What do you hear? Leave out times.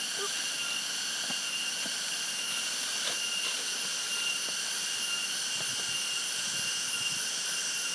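Steady, high-pitched drone of insects in the forest, holding one pitch throughout. A few faint rustles and small knocks come from litter being gathered into plastic rubbish bags.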